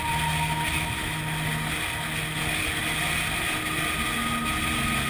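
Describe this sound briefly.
Car driving steadily along a road, recorded from a camera mounted on the outside of the car: engine and road noise with wind on the microphone.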